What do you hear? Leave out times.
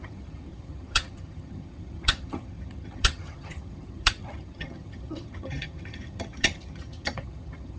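Kitchen scissors snipping dried prunes onto a plate.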